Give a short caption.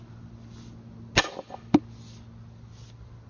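Splitting maul striking a steel splitting wedge set in a log.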